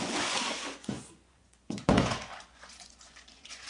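Cardboard box rustling and scraping as a cylindrical sculpture piece is lifted out of it. There is a knock just after a second in, then a heavier thud about two seconds in as the piece is set down on a wooden floor, followed by softer handling noise.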